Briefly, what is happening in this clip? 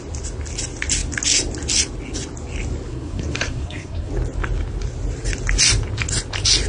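A Siamese cat licking and nibbling at denim trousers right by the microphone: an irregular scatter of short, crisp rasping clicks in clusters, with a low steady rumble underneath.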